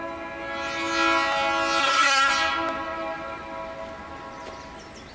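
Diesel locomotive's air horn sounding one long chord of several notes. It swells to its loudest about two seconds in and fades out by about five seconds in.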